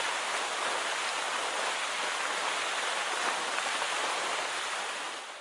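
Steady splashing and hiss of a spraying water fountain, fading out near the end.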